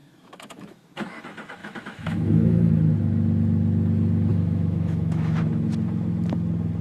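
A few clicks, then an engine cranks with a rapid pulsing for about a second, catches, and settles into a steady idle that is the loudest thing here.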